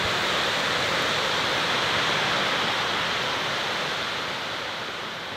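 Wind rushing through leaves and plants, a steady rustling hiss that fades away over the last couple of seconds.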